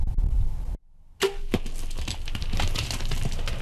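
A bow shot at a deer: a sharp crack of the bowstring release and arrow strike about one and a half seconds in, with a second crack just after. This is followed by a run of crackling and rustling as the deer crashes off through dry brush. Before it, a loud low rumble cuts off abruptly about a second in.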